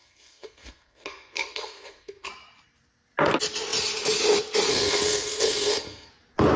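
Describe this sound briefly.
Light rubbing and rustling.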